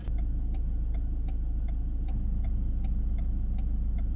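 Vehicle engine idling, heard from inside the cabin as a steady low hum, with a light regular ticking about three times a second.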